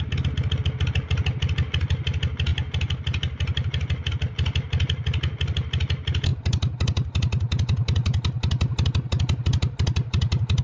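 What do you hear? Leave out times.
Harley-Davidson Shovelhead air-cooled V-twin running steadily at idle through open straight pipes, a loping beat of exhaust pulses with no revving.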